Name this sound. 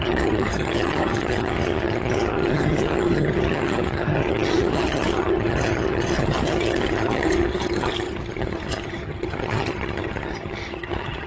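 electric bike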